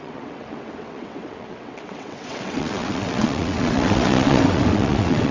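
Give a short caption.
Strong wind gusting across an open sandy beach and buffeting the microphone, blowing sand in streaks over the flats.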